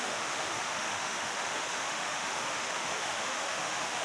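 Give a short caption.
Waterfall cascading over bare rock slabs: a steady rush of white water.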